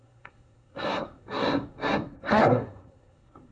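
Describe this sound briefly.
Cordless drill boring into a plywood side-deck panel in short bursts.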